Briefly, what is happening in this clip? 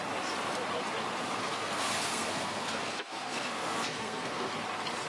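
Loud, steady crowd noise.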